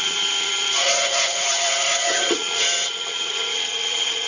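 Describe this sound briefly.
Milling machine cutting teeth into an A2 tool-steel ratchet blank, sped up sevenfold.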